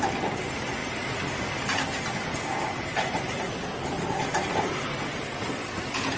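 Automatic label attaching machine running: the Brother industrial sewing head and label feeder make a steady mechanical clatter with irregular sharp clicks, over the general noise of a garment factory.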